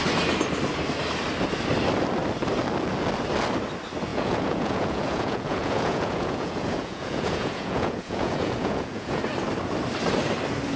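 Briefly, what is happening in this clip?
A freight train's trailer flatcars and double-stack container cars roll past close by in a steady rumble of steel wheels on rail, with repeated wheel clacks.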